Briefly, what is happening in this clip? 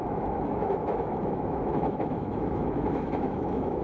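Running noise of an equipment-renewed E217 series electric train heard aboard motor car MoHa E216-2020, cruising at steady speed. There is a steady rumble and hum of wheels and traction gear on the rails, with a few sharp clicks over rail joints.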